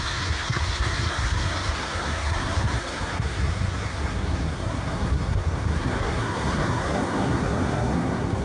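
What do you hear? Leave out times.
Shore-break waves washing up a pebble-and-cobble beach and the backwash draining back over the rocks.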